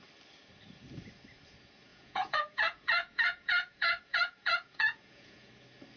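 Rio Grande wild turkey gobbler gobbling once: a fast string of about ten notes lasting under three seconds, starting about two seconds in.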